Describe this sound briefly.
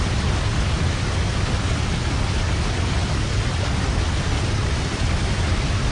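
Large waterfall: water falling in a steady, unbroken rush, heaviest in the deep low end, with no change in level.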